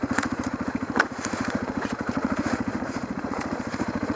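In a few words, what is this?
motorcycle engine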